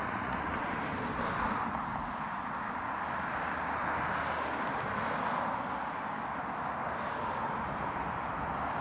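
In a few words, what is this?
engine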